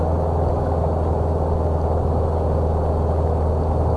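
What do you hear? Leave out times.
Steady in-cab engine drone and road noise of a vehicle cruising at about 43 mph, a constant low hum with no changes.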